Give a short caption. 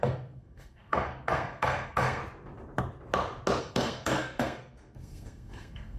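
Rubber mallet tapping the head (tappet) cover of a Kawasaki ZXR400 four-cylinder engine to work it loose from the cylinder head.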